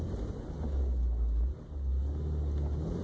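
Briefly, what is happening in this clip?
Off-road vehicle driving slowly over a rough dirt trail: a steady low engine rumble with a few sharp knocks from the rig.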